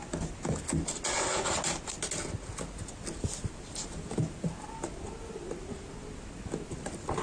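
A kitten's claws scratching and tapping faintly on a cardboard box, with a louder scrabbling flurry about one to two seconds in.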